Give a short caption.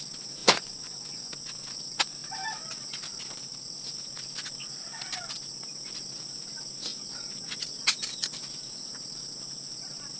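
Backyard chickens clucking.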